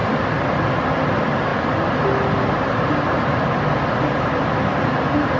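Jet airliner cabin noise in flight: a steady, even rush of engine and airflow noise, heard from a seat inside the cabin.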